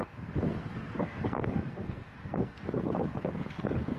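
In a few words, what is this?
wind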